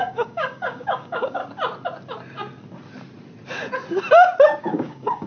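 An elderly woman laughing: a run of quick rhythmic chuckles over the first two seconds that tails off, then a louder burst of laughter about four seconds in.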